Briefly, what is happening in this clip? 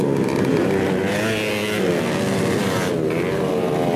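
Several small-displacement motocross bikes (modified two-stroke 116cc and four-stroke 125cc) racing, their engines overlapping and revving up and down in pitch as the riders open and shut the throttle over the jumps.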